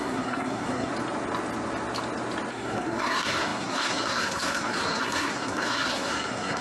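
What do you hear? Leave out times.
A pot of spaghetti boiling on an induction hob, bubbling and ticking over a steady low hum.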